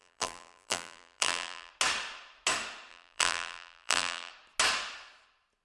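Hand hammer striking an Acura RSX Type-S hydraulic power steering rack in a bench vise: nine blows about half a second apart, each ringing briefly, stopping about five seconds in.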